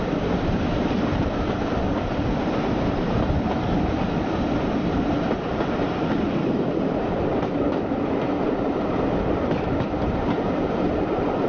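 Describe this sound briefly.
Heritage passenger train running behind a Class 26 diesel locomotive: a steady rumble with the clickety-clack of coach wheels over rail joints.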